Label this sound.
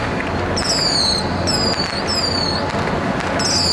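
fireworks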